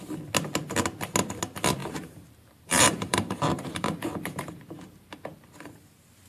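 Plastic clicking and scraping as a small overflow standpipe is pushed into its drain fitting inside a PVC pipe: quick taps for about two seconds, a louder scrape about three seconds in, then a few scattered ticks.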